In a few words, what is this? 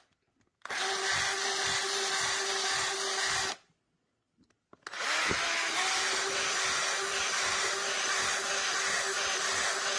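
cordless drill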